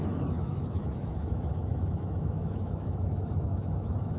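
Steady road noise inside a moving car: a low, even rumble of tyres and engine.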